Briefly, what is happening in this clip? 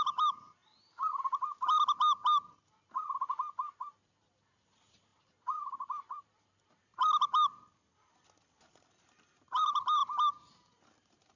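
Zebra dove (perkutut) cooing.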